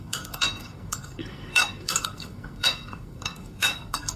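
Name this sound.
cutlery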